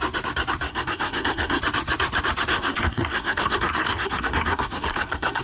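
Colored pencil scratching on paper in quick, even back-and-forth shading strokes, about eight a second.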